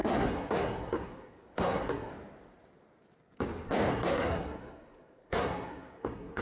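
Fireworks going off: a series of sharp bangs at irregular intervals, some in quick clusters of two or three, each trailing off in a fading crackle and echo over a second or two.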